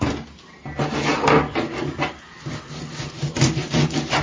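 Kitchen knife cutting through a raw chicken thigh on a plastic cutting board: short sawing, scraping strokes of the blade, the loudest a little after a second in, with a quick run of strokes near the end.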